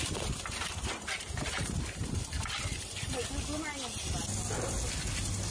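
Ostriches pecking feed from a hand-held bowl: an irregular run of sharp knocks, with people's voices in the background.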